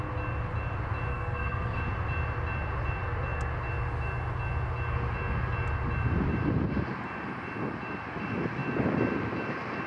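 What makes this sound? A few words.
train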